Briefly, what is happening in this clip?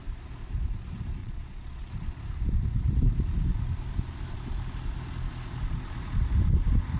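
1954 Ferguson TEF20 tractor's four-cylinder diesel engine running under load as it pulls a single-furrow plough past.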